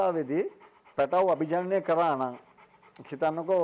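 Only speech: a man talking, in phrases with short pauses.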